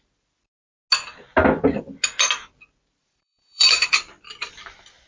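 A metal spoon and a glass bowl clinking and knocking as they are handled and set down: a soft knock and a few light clinks a little after the start, then a sharper, ringing clink near three and a half seconds in.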